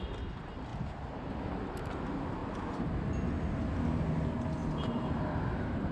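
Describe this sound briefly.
Steady low rumble of vehicle traffic.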